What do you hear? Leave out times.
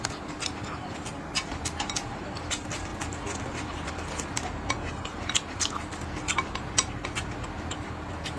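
Close-up eating sounds: noodles slurped and chewed, with many sharp clicks and scrapes of wooden chopsticks against a ceramic bowl, over a faint steady hum.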